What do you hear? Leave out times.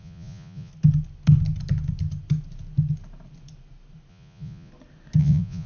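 Typing on a computer keyboard: irregular runs of keystrokes, mostly dull with a few sharper clicks, broken by a couple of short pauses.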